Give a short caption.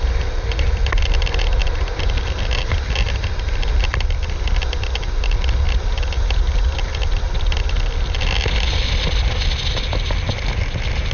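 Wind buffeting the camera microphone and downhill skateboard wheels rolling fast over asphalt, with many small clicks and crackles from bumps and grit in the road.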